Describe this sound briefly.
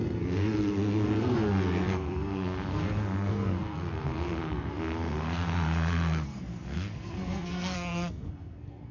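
Motocross bikes racing, their engines revving up and down in pitch again and again as the riders work the throttle through jumps and corners.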